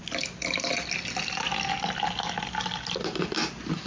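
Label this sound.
water tap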